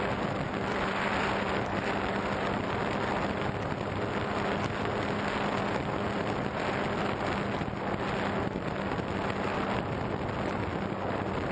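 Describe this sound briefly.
Model airplane's motor and propeller running at a steady pitch in flight, heard from the plane's bare on-board camera, with heavy wind rush over the microphone.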